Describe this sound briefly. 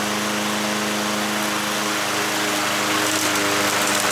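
Walk-behind push mower's small gasoline engine starting.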